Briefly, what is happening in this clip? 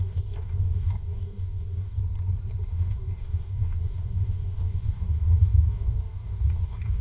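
Low steady rumble with faint scratching and clicking inside a wooden nest box, as a brooding great tit shifts on its nest.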